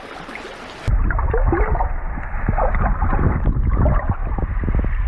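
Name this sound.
water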